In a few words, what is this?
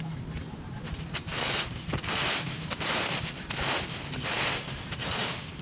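garden hoe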